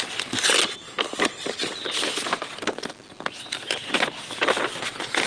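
Paper rustling and crinkling in short, irregular bursts as a folded letter is opened out and handled.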